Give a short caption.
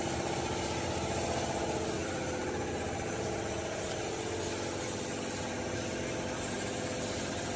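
Automatic band saw cutting machine for maxi toilet tissue rolls running: a steady, loud mechanical hum with several held tones.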